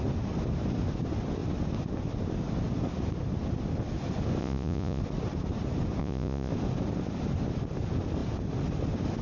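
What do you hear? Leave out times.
Steady rumble of wind and tyre noise from a car driving at freeway speed, with wind buffeting the microphone.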